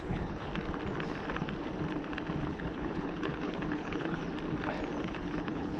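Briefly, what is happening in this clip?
Hardtail electric mountain bike riding a dirt forest trail: the tyres crackle and crunch over the ground and the bike rattles over bumps in a steady stream of small clicks, with a steady hum underneath from the e-bike's motor.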